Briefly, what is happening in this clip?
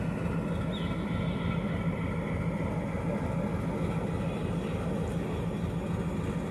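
Indian Railways diesel locomotive's engine idling while standing, a steady low rumble.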